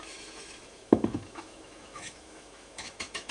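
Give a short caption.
Metal spoon scraping and clinking against a glass baking dish while spreading dry toasted shredded kadayıf pastry.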